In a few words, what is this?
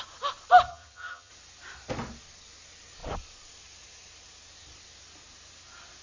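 voice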